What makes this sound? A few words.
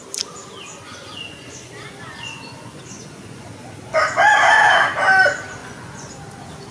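rooster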